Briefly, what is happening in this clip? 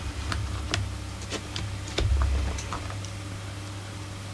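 Scattered light clicks and taps of plastic and metal parts as gloved hands work at the Husqvarna 44 chainsaw's carburettor fittings.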